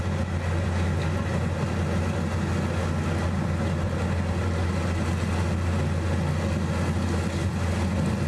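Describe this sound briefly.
A steady low engine hum.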